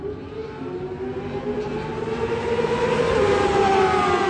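Racing superbikes at full throttle passing down the straight. The high engine note rises and grows louder for about three seconds, then falls in pitch as the bikes go by near the end.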